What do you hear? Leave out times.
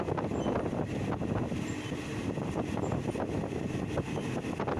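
Passenger train running along the track, heard from a carriage window: a steady rumble of wheels on rails with irregular clicks and knocks from the carriage and track.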